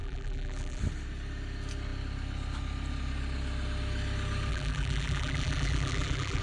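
Caterpillar 317 excavator's diesel engine idling steadily, growing a little louder about four seconds in.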